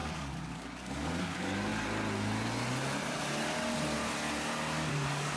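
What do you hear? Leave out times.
UAZ-469 engine revving hard under load as the 4x4 drives through a muddy creek and climbs the bank, with water splashing.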